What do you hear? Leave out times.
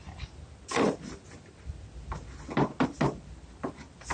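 Irregular knocks and taps of a small plastic rolling pin and the fondant on paper against a folding table as fondant is rolled out.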